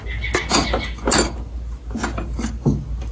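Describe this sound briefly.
Metal parts of a bolt-on shift lever and bracket clicking and knocking as they are handled and fitted against an ATV's frame.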